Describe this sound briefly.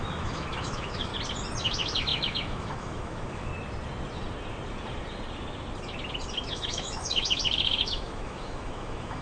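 Outdoor ambience: a steady background hiss.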